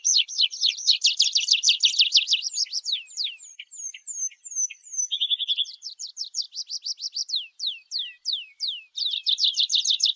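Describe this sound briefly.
Tree pipit singing: phrases of fast trills and series of repeated high notes, many sliding downward.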